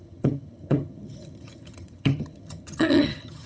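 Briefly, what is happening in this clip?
A few sharp knocks of a glue stick and craft things handled on a tabletop.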